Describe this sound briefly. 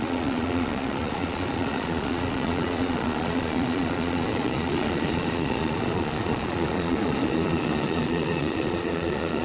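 Amtrak passenger cars rolling past at close range.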